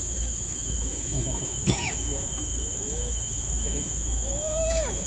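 Steady, high-pitched chorus of tropical forest insects, with a single sharp knock about one and a half seconds in.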